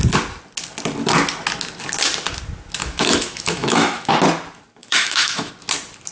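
Clear packing tape and a tape-wrapped mailing envelope crackling and crinkling as they are slit and peeled open, in a quick irregular string of snaps and rustles.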